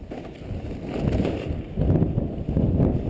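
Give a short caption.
A snowboard sliding through deep powder, with wind rushing over the microphone.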